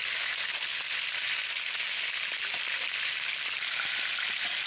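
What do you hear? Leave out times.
Pangas fish pieces frying in hot oil in a black karahi: a loud, even sizzle as a spatula stirs and turns them.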